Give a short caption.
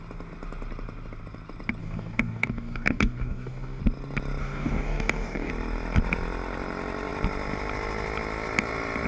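Small 60/80cc motor bike engine pulling away and accelerating.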